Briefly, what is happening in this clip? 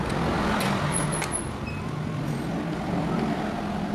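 A screwdriver and metal parts click and tap now and then while an electric fan motor's gearbox is screwed together. Under them runs a steady low mechanical hum.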